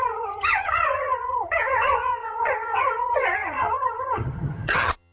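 A puppy howling in a run of wavering, warbling calls, each one bending up and down in pitch. About four and a half seconds in it is cut off by a short, loud burst of noise.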